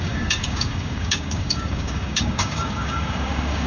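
About eight sharp metal clicks and clinks, in quick groups of two or three, from cooking gear at a wok on a gas burner, over a low steady rumble.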